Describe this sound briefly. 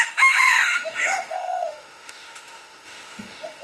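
Spotted dove cooing: two phrases of short, arched coos.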